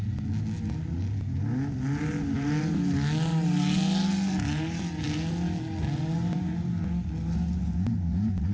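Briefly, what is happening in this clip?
Turbocharged diesel engine of a Thai long-tail boat running, heard from aboard.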